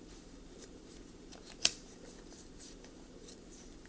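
A single sharp click a little under two seconds in, over faint soft rustles and a steady low hum.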